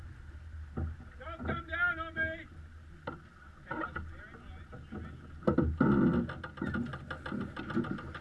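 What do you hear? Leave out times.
Steady rush of water and wind around a sailing yacht under way.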